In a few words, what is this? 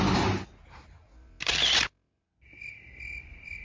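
train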